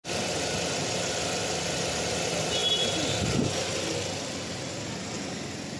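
Car engine idling steadily with its bonnet open, a continuous low hum, with a couple of brief knocks about three seconds in.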